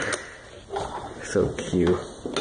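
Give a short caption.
Large plastic interlocking building blocks clacking against each other and on a wooden floor as a toddler stacks them: a few sharp, separate clacks.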